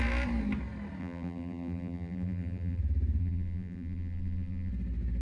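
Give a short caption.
Kawasaki Ninja 250R's 250cc parallel-twin engine running through a short black slip-on muffler.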